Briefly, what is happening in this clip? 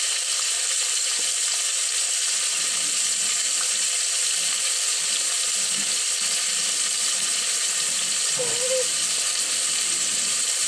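Steady hissing sizzle of a pot cooking over a wood fire.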